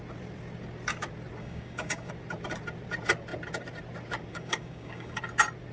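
A GearWrench universal spline wrench clicking and ticking on the square fasteners of an industrial washer's water valve: a dozen or so sharp, irregular metallic clicks, one louder about two-thirds through, over a steady low hum.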